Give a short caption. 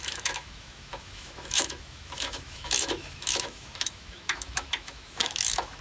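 Hand ratchet wrench with a hex bit clicking in short, irregular bursts. It is tightening the Allen-head bolts that draw the sickle bar mower's drive spud onto the gearbox, a little at a time.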